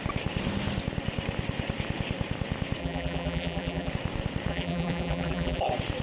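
A low, steady mechanical throb beating about ten times a second.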